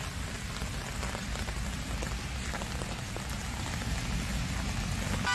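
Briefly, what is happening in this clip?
Steady rain falling on garden foliage, an even hiss with scattered drips, over a low rumble.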